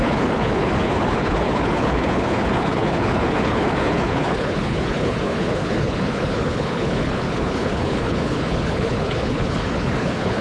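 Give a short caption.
Rushing water of a fast mountain trout stream running over rocks: a steady, loud rush of water noise.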